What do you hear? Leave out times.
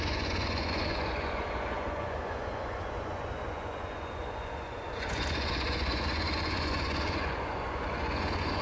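Class 47 diesel locomotive's twelve-cylinder Sulzer engine running, swelling louder in several surges as power is applied to pull the train away.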